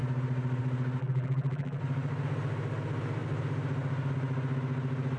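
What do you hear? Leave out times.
Class 55 Deltic locomotive's twin Napier Deltic two-stroke diesel engines running as the locomotive moves slowly past.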